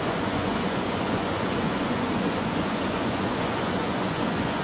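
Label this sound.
stream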